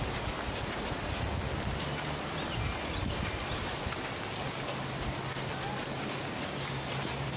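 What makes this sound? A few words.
horse hooves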